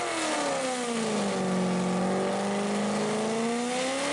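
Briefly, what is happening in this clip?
Ford Mustang doing a burnout: the engine is held at high revs, its note swinging slowly up and down several times, over the continuous squeal of the spinning rear tyre.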